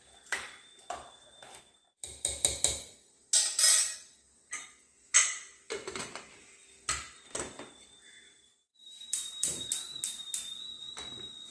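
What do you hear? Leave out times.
Stainless-steel cookware clinking and clattering.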